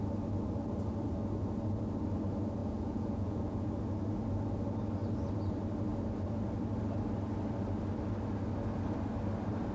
Rue Antoine Deville, Toulouse, France - Drone AIR C 02
air-conditioning, car, street